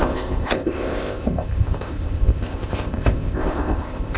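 A few sharp knocks and clicks, one under a second in, one about three seconds in and one at the end, with soft rubbing and a low rumble between: handling and knocking noise in the boat's small head compartment.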